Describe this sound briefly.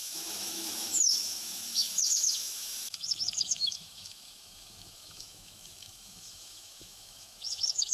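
Japanese wagtail singing.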